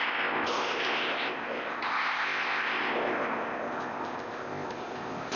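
Gunfire during a firefight, heard as scattered cracks through a steady rushing noise on a helmet-mounted camera's microphone. The rushing noise jumps louder and brighter twice, about half a second in and again near the end.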